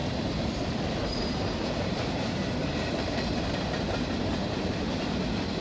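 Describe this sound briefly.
Freight cars of a passing freight train rolling by close up, a steady loud rumble and clatter of steel wheels on the rails.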